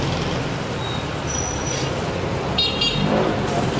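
Street traffic: a motor vehicle engine running steadily, with a short horn toot about three seconds in.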